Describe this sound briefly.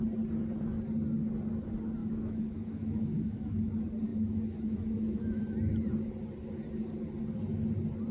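Twin outboard motors running hard with a steady drone as a center-console boat powers through breaking waves, over the rush and splash of water against the hull.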